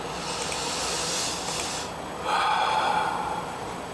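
A man breathing during a pause in speech: a faint, drawn-out intake of breath, then a louder, short breath out about two and a half seconds in.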